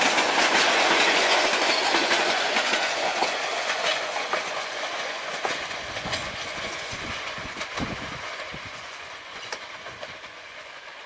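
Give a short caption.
Narrow-gauge passenger cars rolling past close by, wheels clicking over the rail joints, the sound fading steadily as the last car moves away.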